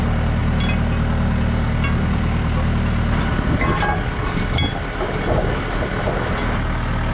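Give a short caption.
New Holland T2420 compact tractor's diesel engine running steadily, its note shifting a few times, with scattered metallic clinks and knocks as the aerator is worked loose from the three-point hitch.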